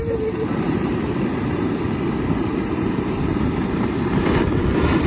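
A handheld gas torch burner on a canister, running with a steady rushing roar as it is used to light a campfire.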